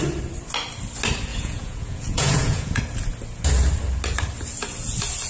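A large kitchen knife cutting through watermelon slices on a plate: a series of sharp knocks as the blade goes through the rind and meets the plate, with a heavier thump about three and a half seconds in.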